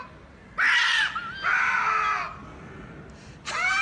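Two cats yowling at each other in a standoff, the aggressive caterwauling that comes before a fight. A long wavering howl tails off just after the start, and loud screeching yowls follow about a second in, again near two seconds, and once more near the end.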